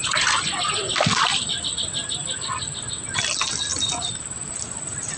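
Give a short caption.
A hooked tilapia splashing and thrashing at the water's surface as it is struck and pulled out, in several short bursts.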